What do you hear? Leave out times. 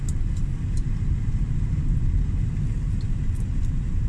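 Steady low rumble of a car being driven, heard from inside the cabin: engine and tyre-on-road noise, with a faint steady high whine.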